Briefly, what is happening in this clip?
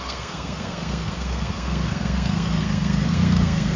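Steady rain falling on wet ground.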